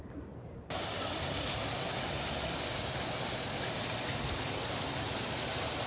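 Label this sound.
running water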